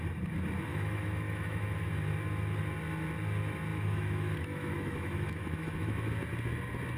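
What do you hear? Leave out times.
IMCA stock car's V8 engine running hard at racing speed, heard from inside the cockpit, its pitch rising and falling as the throttle comes on and off.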